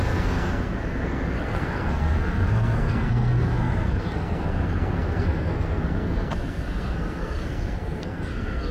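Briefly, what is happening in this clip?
Street traffic.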